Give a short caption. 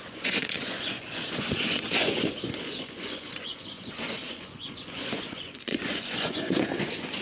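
Rhubarb leaves and stalks rustling and crackling as a hand works among them and pulls stalks from the crown.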